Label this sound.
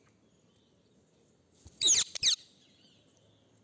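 bird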